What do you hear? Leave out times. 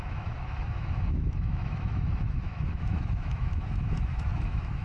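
Traffic on a highway heard from a road bike, with steady wind rumble on the action camera's microphone.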